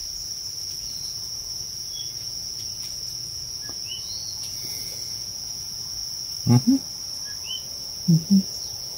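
A steady, high, faint chorus of crickets or other insects, with a few short high chirps scattered through it. About six and a half seconds in and again near nine, a man gives two short low hums like "mm-hmm".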